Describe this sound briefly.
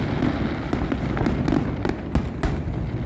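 Aerial fireworks display: many sharp bangs and crackles in quick succession over a continuous low rumble.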